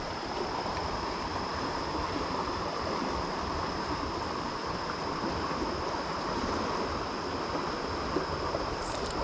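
A shallow river flowing steadily over a riffle, a soft, even rush of water. A thin, steady high-pitched tone sits over it.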